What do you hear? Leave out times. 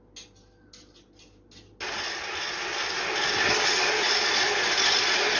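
A few light clicks and taps of utensils against a bowl.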